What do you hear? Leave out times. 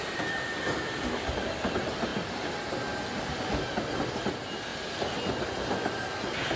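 Car-factory body-shop machinery: industrial robots working on an aluminium car body, a dense steady clatter of clicks and metallic knocks with a few brief high whines.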